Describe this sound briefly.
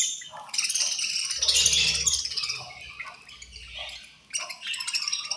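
A flock of budgerigars chirping and chattering nonstop while feeding together, with short clicks mixed in among the calls.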